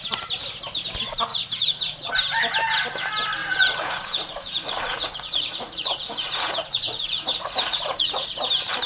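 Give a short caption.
A bundle of thin sticks stirring and sweeping popcorn through hot sand in a metal wok: a dense run of short clicks and scrapes. Hens cluck in the background.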